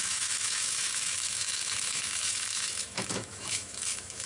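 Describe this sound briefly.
Whole eggplants sizzling in a dry, very hot cast-iron mini Dutch oven, their own moisture spitting on the bare iron. The sizzle comes in two long stretches that cut off suddenly, with a few sharp clanks of metal between and during them.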